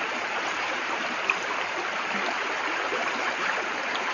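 A shallow stream running over rocks: a steady rush and babble of water.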